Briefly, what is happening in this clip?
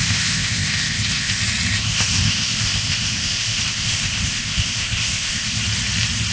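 Ribeye steak sizzling steadily in butter in a frying pan on a wood stove.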